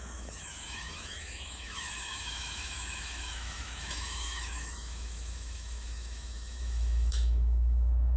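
Oxy-fuel gas brazing torch flame hissing, its tone sweeping up and down as the lit torch is swung about. About seven seconds in, a sharp pop as the flame is shut off; the hiss dies away, leaving a low hum.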